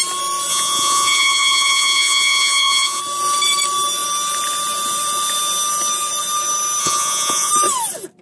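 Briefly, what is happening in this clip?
Dremel rotary tool on a flexible shaft drilling a hole in a dome-shaped stand base.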